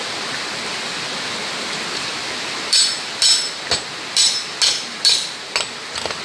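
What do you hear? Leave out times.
Light metal-on-metal taps and clinks as a thin wire is worked against the steel head of a claw hammer, in three groups of several quick strikes, with a steady hiss throughout.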